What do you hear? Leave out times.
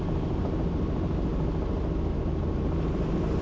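Small helicopter in flight heard from inside the cabin.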